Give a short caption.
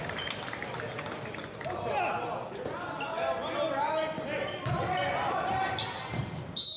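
Live basketball game in a gym: a basketball being dribbled on the hardwood court, under a steady din of players' and spectators' voices calling and shouting over each other.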